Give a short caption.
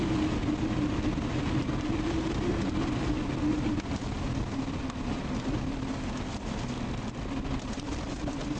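Strong wind and heavy rain beating on a car, heard from inside, with a wavering low drone underneath.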